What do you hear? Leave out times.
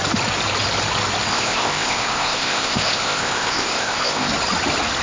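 Creek water running steadily over a shallow rocky riffle, with a few faint clicks over it.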